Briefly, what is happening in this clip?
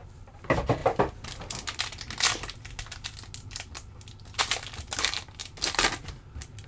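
A sealed trading-card box and a card pack's wrapper being torn open and crinkled by hand, heard as a string of short, irregular rustling and tearing bursts.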